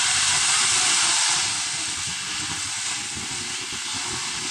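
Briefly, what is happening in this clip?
A pack of dirt-track modified race cars running flat out around the oval, their engines blurring into a dense rushing noise through a phone microphone.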